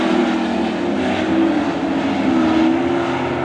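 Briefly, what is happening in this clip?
Super Truck race trucks' engines running hard as the field laps the track, a continuous loud drone whose pitch wavers up and down as the drivers lift and get back on the throttle.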